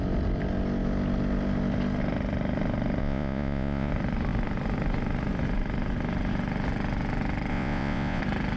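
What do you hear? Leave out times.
Yamaha RX-King's 135cc two-stroke single-cylinder motorcycle engine running under way.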